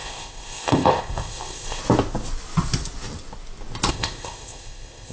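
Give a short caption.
Plastic shrink-wrap being torn and crinkled off a sealed trading-card box, with scattered sharp taps and knocks of cardboard boxes being handled.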